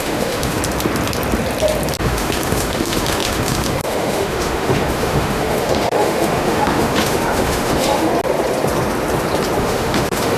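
Steady rain falling, with many individual drops striking close by as short sharp clicks over an even hiss.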